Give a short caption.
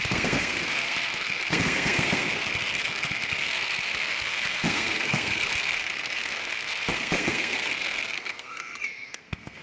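Aerial fireworks display.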